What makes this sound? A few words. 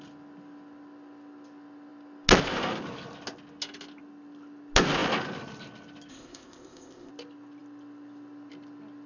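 pistol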